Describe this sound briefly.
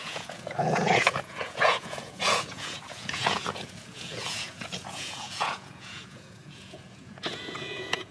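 American Bully dogs and puppies play-fighting, with irregular bursts of dog growls and yips mixed with scuffling.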